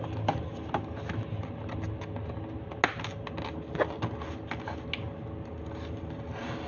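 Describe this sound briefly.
Cardboard box and plastic blister packaging being handled and opened by hand.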